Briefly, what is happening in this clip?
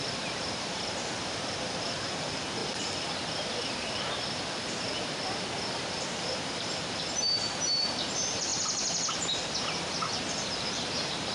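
Steady high chorus of crickets at dusk.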